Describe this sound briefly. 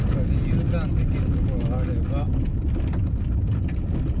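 Car cabin noise while driving on a gravel dirt track: a steady low rumble of engine and tyres, with frequent small ticks and crunches from stones under the tyres.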